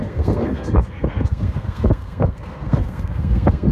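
Wind buffeting the microphone of a camera on a moving boat, in irregular gusts over a steady low rumble of the boat running through the water.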